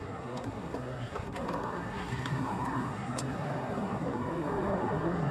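2019 Toyota Camry panoramic glass roof opening under power: a click at the start, then a steady motor whir as the glass slides back, growing gradually louder.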